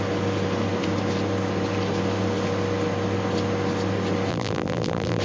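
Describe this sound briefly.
A steady machine hum holding several fixed tones, unchanging throughout.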